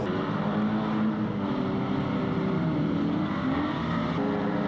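Engines of several old banger-racing cars revving and running together, their pitch rising and falling as the drivers work the throttle.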